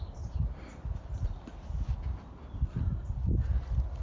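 Irregular low thumps and rustling from a hand-held phone being moved about while a sprig of parsley is picked from a garden bed, with one louder knock about three and a half seconds in.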